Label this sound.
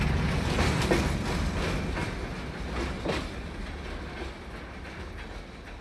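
freight train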